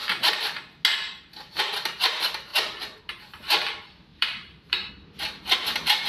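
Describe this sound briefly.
Hacksaw cutting through EMT steel conduit in back-and-forth strokes.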